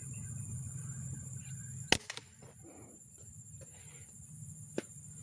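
Air rifle firing once about one and a half seconds in, a sharp crack with a quick knock or two right after it, over the steady high drone of insects. A fainter single click comes about four and a half seconds in.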